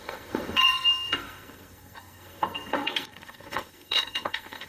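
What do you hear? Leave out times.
Steel plate being handled and fitted by hand.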